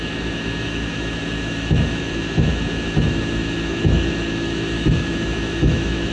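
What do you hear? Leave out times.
Steady hum of a flying drone's motors and propellers, with a few fixed tones over a noise bed.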